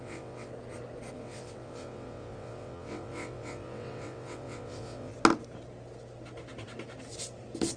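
Wooden graphite pencil scratching on paper in quick, short, repeated strokes, faint. A single sharp tap comes about five and a half seconds in, and two louder scrapes near the end.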